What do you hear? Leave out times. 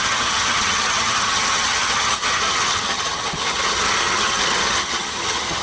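Large band sawmill ripping a dry teak log into boards: a steady, loud hiss of the blade cutting through the wood.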